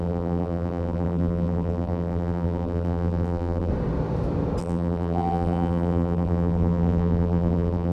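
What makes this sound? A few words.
rumble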